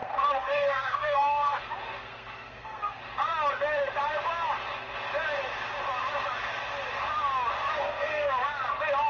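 A distant station's voice received over a CB radio, coming in thin and narrow-toned through the receiver's speaker with a steady hum beneath it, the words not clear enough to make out.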